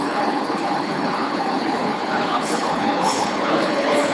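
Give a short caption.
Docklands Light Railway B2007 Stock train running through a tunnel, heard inside the car: a steady rumble of wheels on rail.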